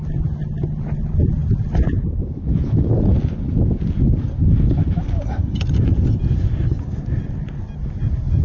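Wind buffeting a body-worn microphone as a steady low rumble, with a few knocks and scrapes as a spade is pushed into turf to cut a plug.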